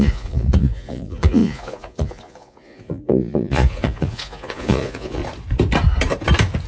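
Hand digging in rocky dirt: a digging tool strikes and scrapes the ground in irregular thuds and knocks, with a short lull about two seconds in.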